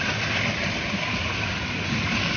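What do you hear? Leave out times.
Freight train wagons rolling along the track: a loud, steady rumble and rattle of steel wheels on rails.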